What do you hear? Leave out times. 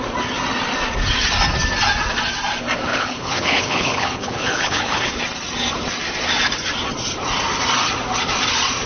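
Coin-operated car wash pressure washer spraying a high-pressure jet of water from its nozzle onto a scooter: a steady hiss and spatter of spray, with a steady low hum beneath.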